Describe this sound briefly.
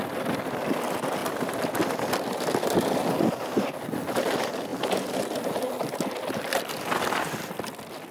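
Mountain bike (a Norco Truax hardtail) descending a rough gravel and dirt trail: a steady rush of tyres over loose stone with frequent sharp knocks and rattles from the bike over bumps.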